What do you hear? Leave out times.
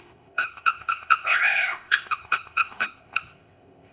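Plush squeaky toy squeezed over and over.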